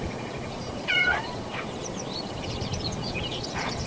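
A kitten meows once, briefly, about a second in. Small birds chirp faintly in the background.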